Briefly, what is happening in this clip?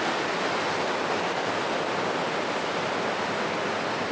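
Fast mountain stream rushing over rapids.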